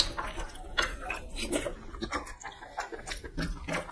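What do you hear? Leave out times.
Eating noises of two people eating rice, boiled eggs and chicken curry with their hands: wet chewing and lip-smacking, with fingers mixing rice on steel plates, as a dense run of irregular clicks and smacks.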